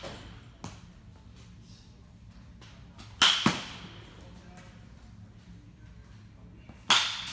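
Three sharp cracks of a bat hitting a baseball, about every three and a half seconds, each with a short ringing tail.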